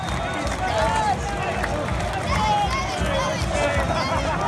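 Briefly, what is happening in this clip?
A crowd of many voices talking and calling out over one another, with several high-pitched voices standing out.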